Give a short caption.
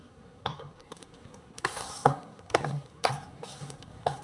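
Spoon stirring a thick semolina-and-yogurt dosa batter in a stainless steel bowl, with quick irregular clicks and scrapes of the spoon against the bowl.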